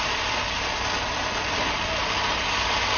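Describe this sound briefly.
Hand-held MAPP gas torch burning with a steady hiss as its flame heats a knife blade for differential tempering.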